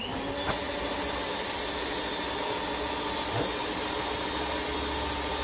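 Electric stand mixer running steadily, its beaters whirring through chocolate cake batter in a turning bowl, with an even motor hum. The sound cuts in abruptly at the very start.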